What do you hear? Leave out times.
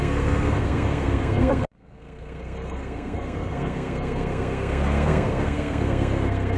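Yezdi Scrambler's single-cylinder engine running steadily while riding, mixed with wind rushing over the action camera's microphone.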